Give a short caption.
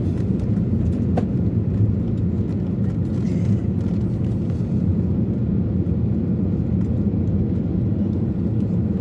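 Cabin noise of an Airbus A320 rolling out on the runway after touchdown, spoilers up.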